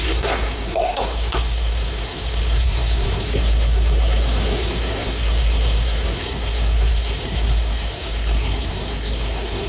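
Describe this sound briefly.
Tuna chunks in chili sambal frying and sizzling in a wok, with a metal spatula stirring and scraping against the pan.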